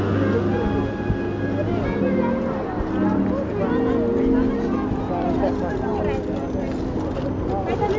Flohmarkt Mauerpark, Berlin
Weg von der gegenüberliegenden Straßenseite zum Eingang des Flohmarktes. Straßenmusiker -> Sopransaxophon mit playback aus Brüllwürfel
Berlin, Germany